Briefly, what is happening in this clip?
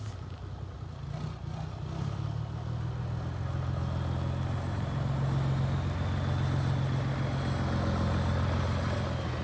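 Scania P92H six-wheel truck's six-cylinder diesel engine running as the truck drives off, turns and drives back past at low speed, growing louder as it comes closer.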